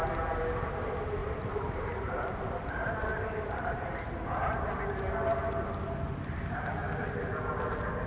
1.may in polabiny
1.may trip in polabiny pardubice
Severovýchod, Česko, European Union